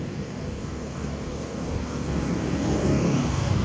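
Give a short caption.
A motor vehicle passing by.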